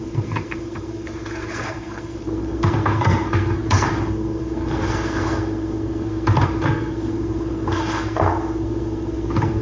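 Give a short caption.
Eggs clicking against one another and against a wire egg basket as a hand moves them about, in irregular light clinks and knocks.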